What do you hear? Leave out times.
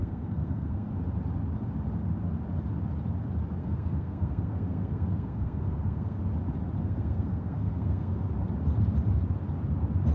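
Steady road noise inside a car at highway speed on wet pavement: the low rumble of tyres and engine.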